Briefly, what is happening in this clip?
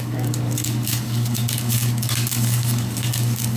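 Decorative-edge scrapbooking scissors snipping through a painted, glitter-coated paper bag, an irregular run of crisp snips mixed with paper crinkling as the bag is handled. A steady low hum sits underneath.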